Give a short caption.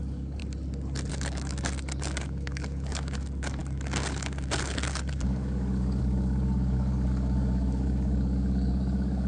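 Evinrude 115 outboard motor running steadily at trolling speed.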